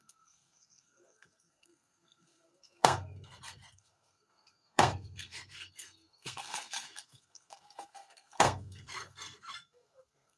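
Raw beef being chopped with a large heavy knife on a wooden chopping stump: three loud chops, the first about two and a half seconds in, with lighter knocks and taps of the blade between them.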